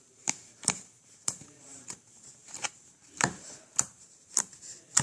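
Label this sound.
slime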